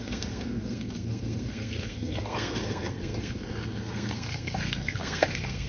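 Small stream trickling and flowing over rocks, with a few sharp clicks near the end.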